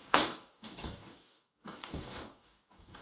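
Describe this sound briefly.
Footsteps crunching and scuffing over rubble and broken plaster on a floor, in irregular bursts with short pauses.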